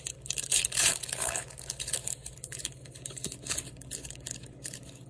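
Topps Chrome baseball cards being handled and slid against one another while going through a pack: light scraping and crinkling with scattered soft clicks.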